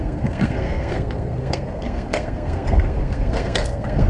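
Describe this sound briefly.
Footsteps crunching and scuffing on a grit- and debris-covered concrete walkway, with a low rumble underneath.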